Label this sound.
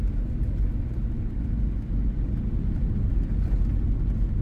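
car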